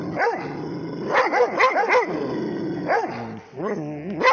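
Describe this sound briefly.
Rhodesian ridgebacks barking close up, loud pitched barks that bend up and down in pitch and come in quick runs.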